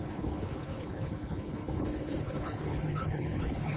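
Speedboat engine running steadily at speed, with wind buffeting the microphone.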